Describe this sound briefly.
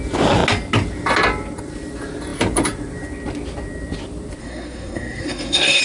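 Metal clicks and clinks of a combination wrench working the nut on a motorhome's rear shock absorber mount, over the steady hum of a road grader's diesel engine running behind.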